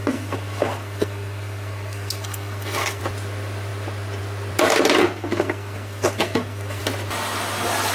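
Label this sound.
food chopper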